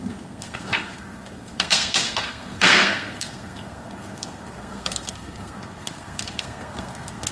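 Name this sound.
fire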